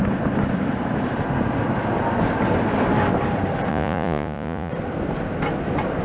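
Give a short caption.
Tram running on its rails, heard from inside the car: a steady rumble of wheels and running gear with many small knocks.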